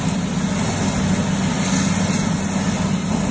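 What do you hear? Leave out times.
Heavy diesel farm machinery running in a silage maize harvest: a steady engine drone with a deep hum.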